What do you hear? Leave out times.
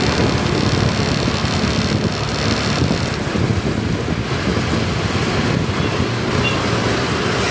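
Wind buffeting the microphone on a moving motorbike, with the bike's engine and road noise underneath, steady and gusting throughout.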